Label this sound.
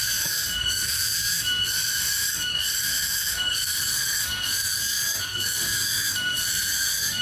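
insects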